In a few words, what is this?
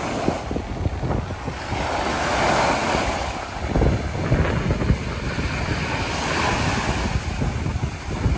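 ocean waves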